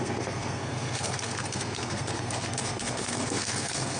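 Sponge applicator dabbing paint through a stencil onto a paper journal page: a run of quick, soft, scratchy taps starting about a second in, over a low steady hum.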